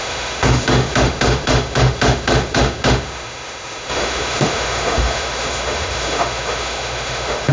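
A portafilter of ground espresso coffee tapped about ten times in quick, even succession, about four knocks a second, to settle the grounds. A faint click follows, and a sharp double knock comes near the end.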